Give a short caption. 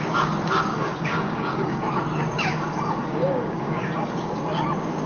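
Flock of Caribbean flamingos calling, many short calls scattered and overlapping, with a thin high-pitched trill that comes and goes several times.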